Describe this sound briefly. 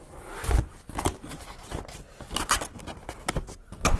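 Cardboard box being handled and closed: irregular scrapes and taps of the card flaps being folded and tucked in, with a few sharper knocks against the desk.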